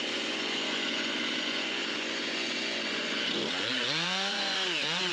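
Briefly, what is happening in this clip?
Stihl MS 391 two-stroke chainsaw delimbing hardwood: the engine revs up and drops back again and again as it makes quick cuts through the limbs.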